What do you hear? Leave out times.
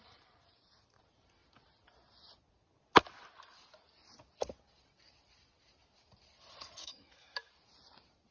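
Axe splitting freshly cut American persimmon rounds on a chopping block.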